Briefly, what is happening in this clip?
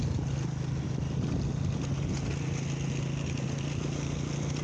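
Motorcycle engine running steadily under way, heard from the rider's own bike, with wind and road noise over it.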